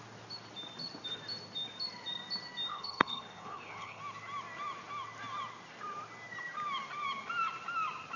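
Birds calling: a quick run of short, high two-note chirps in the first few seconds, then a longer series of lower, wavering calls. A single sharp click about three seconds in.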